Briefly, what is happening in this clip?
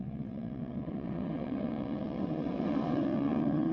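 Several racing sport-bike engines revving hard together, their overlapping notes sweeping up and down in pitch as the pack accelerates and passes.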